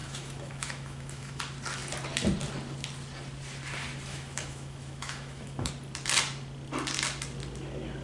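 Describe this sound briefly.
Rustling and clicking as a Velcro-fastened costume belt is put on and closed round the waist.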